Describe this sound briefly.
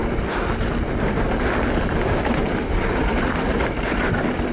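Mountain bike riding fast down a dirt singletrack, heard from a handlebar-mounted camera: a steady rush of air and tyre noise with constant light clicks and rattles from the bike.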